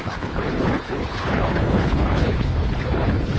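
Wind buffeting the microphone over the wash of sea waves, a steady loud rush with a gusty low rumble.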